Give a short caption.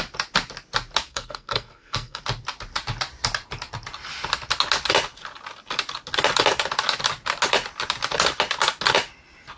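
Keys of a new MSI computer keyboard being pressed.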